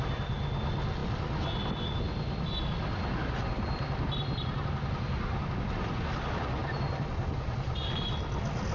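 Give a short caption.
A two-wheeler's engine running steadily while riding through city traffic.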